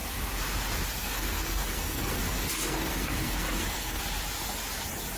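Steady low rumble and hiss of construction-site machinery, with one sharp knock about two and a half seconds in and two fainter clicks after it.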